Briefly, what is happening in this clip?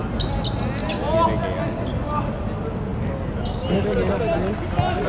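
Footballers' voices calling and shouting to each other during play, with the thuds of the ball being kicked and bouncing on a hard court.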